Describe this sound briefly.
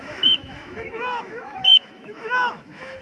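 A crowd shouting and calling out over one another.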